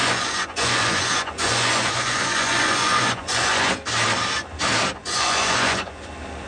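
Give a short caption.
Wood lathe running while a bent hollowing tool scrapes out the inside of a spinning wooden vessel.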